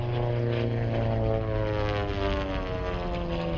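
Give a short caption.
Propeller airplane flying past loud, its engine drone falling in pitch as it goes by.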